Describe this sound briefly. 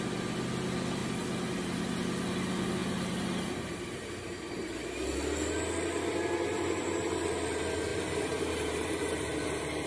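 Heavy diesel engines of a dump truck stuck in mud and a crawler bulldozer pushing it from behind, running steadily under load.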